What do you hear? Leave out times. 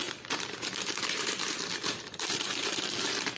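Plastic packet of grated cheese crinkling as it is shaken over a tray of bread: a rapid, irregular crackle that runs on without a break.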